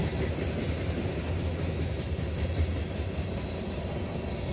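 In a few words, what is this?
freight train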